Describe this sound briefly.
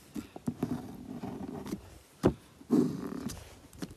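Ballpoint pen drawing lines on paper over a hard board: a series of short scratching strokes, with a few sharp knocks in between.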